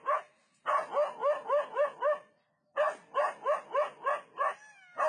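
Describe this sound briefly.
A dog barking in rapid volleys of about seven barks each, eight volleys with short pauses between: alarm barking at a leopard close by.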